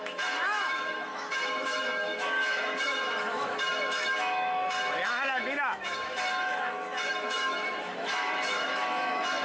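Church bells pealing, many quick strokes blending into a continuous ringing, with crowd voices shouting over them briefly around the middle.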